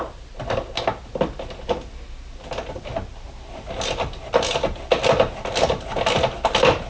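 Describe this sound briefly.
Hand ratchet with a T45 Torx bit clicking as a bolt is turned. Scattered clicks come first.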